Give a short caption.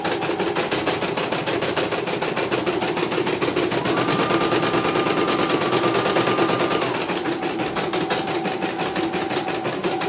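CNY portable computerized embroidery machine stitching, a rapid, steady clatter of needle strokes. It gets louder.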